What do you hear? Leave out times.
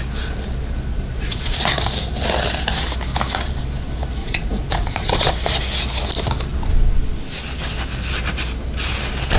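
Paper and plastic packaging being handled: irregular rustling and crinkling, with scattered sharp clicks and taps as a smartwatch charger, a rolled paper guide and the watch are taken out and turned over.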